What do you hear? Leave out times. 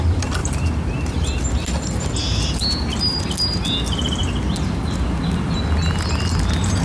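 Gray squirrel gnawing dried corn kernels: irregular sharp crunching clicks.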